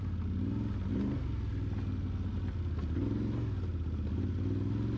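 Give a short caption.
ATV engine running under constantly changing throttle.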